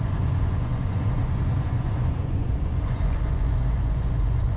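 Steady low drone of a Western Star semi truck's diesel engine and tyres on the highway, heard from inside the cab. A faint thin high whine comes in about three seconds in.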